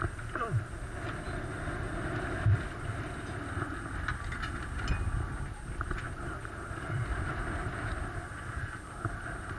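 A mountain bike being pulled off a packed uplift bike rack and wheeled away: scattered metallic clicks and rattles of frames, brakes and handlebars knocking together, with one heavy thump about two and a half seconds in.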